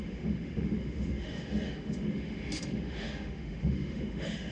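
Far-off fireworks booming as a low, continuous rumble, with a few short crackles and one sharp crack about midway.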